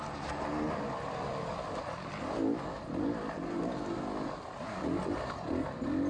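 Off-road motorcycle engine revving up and down repeatedly, its pitch rising and falling several times in quick succession.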